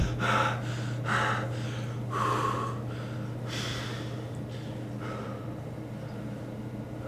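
A man breathing hard after a scream: about seven audible gasping breaths that come further apart and fade as he calms down. A steady low hum runs underneath.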